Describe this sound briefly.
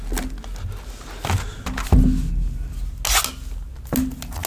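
Plastic wrap crinkling and tearing as a sealed box of baseball cards is opened, with taps and knocks from the cardboard box and the cards being handled.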